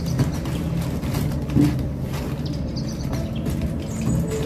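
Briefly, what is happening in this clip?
Plastic mailer bag and clear packing tape crinkling and rustling as a parcel is torn open by hand, with scattered sharp crackles.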